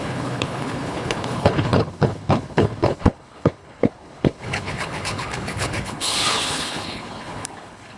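Wooden pestle pounding chilies, shallots and garlic in a wooden mortar: a dozen or so sharp knocks at about three a second, then lighter, quicker taps. Near the end, coconut milk is poured into a steel wok, a short splashing rush.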